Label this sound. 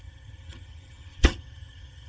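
handling noise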